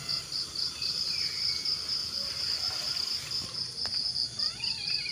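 An insect chirping in a fast, even pulse, about four to five chirps a second, high-pitched and steady in the background.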